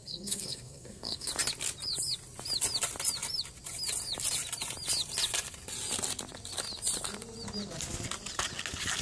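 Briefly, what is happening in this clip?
Chicks peeping.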